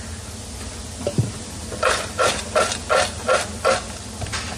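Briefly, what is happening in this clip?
Fries being tossed in a stainless steel bowl.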